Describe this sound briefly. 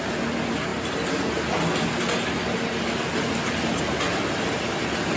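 Circular sawmill running: the large circular head saw spinning and the log carriage travelling along its track, a steady machinery noise.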